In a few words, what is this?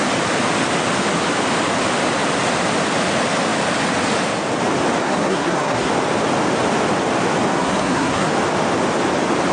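rapids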